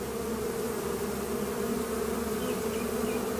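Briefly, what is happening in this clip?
Honeybees humming at a busy hive entrance.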